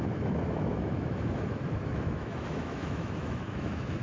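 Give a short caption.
Road noise from riding a motor scooter: wind buffeting the microphone over the scooter's engine and passing traffic. It comes in three stretches, broken by two brief total silences where the clips are cut together.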